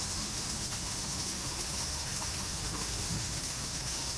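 Steady rushing and trickling water at an elephant's muddy pool, under a constant high hiss.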